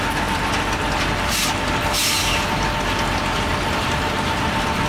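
Scania truck's diesel engine running steadily with a steady whine, and two short hisses of compressed air, the second longer, about one and a half and two seconds in.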